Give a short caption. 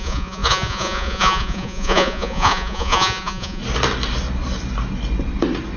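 Frosted ice chunks crunched and chewed in the mouth, a fast, irregular run of crisp cracks and crunches, over a low steady hum.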